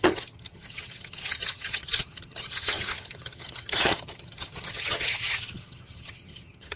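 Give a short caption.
Foil wrapper of a trading-card pack crinkling and rustling in the hands while packs and cards are handled.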